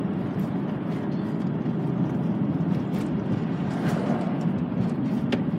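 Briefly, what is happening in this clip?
Steady driving noise heard from inside the cab of a VW T5 Transporter van, a drone of engine and tyres on the road.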